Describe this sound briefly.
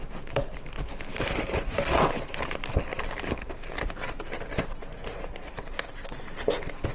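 Plastic packaging crinkling and rustling as a miniatures game box and its contents are handled.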